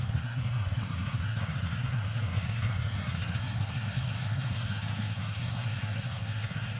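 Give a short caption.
Several Tasrail diesel locomotives at the head of an empty ore train, their engines running under power with a steady low throb as the train approaches.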